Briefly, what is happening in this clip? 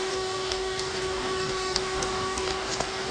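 Homemade induction cooker circuit built from a TV deflection coil humming steadily, one mid-pitched tone with overtones, while eggs fry in a cast-iron pan with scattered small crackles and pops.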